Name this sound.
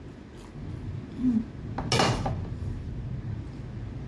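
plate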